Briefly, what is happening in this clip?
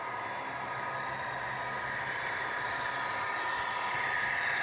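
Model freight train running along the layout track.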